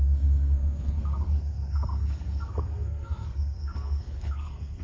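A bird chirping over and over, short falling notes about one every 0.7 s starting about a second in, with higher chirps joining near the end, over a steady low rumble of passing traffic.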